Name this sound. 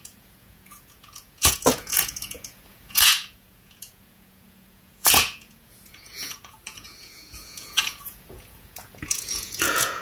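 camera shutter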